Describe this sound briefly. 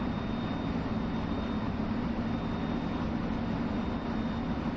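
A JR West 223 series electric multiple unit running steadily at speed, heard from inside behind the driver's cab: a continuous rumble of wheels on rails with a faint high tone over it.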